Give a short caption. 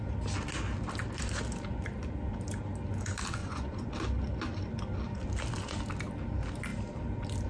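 A person crunching and chewing pretzels close up, with sharp, irregular crunches over a low steady hum.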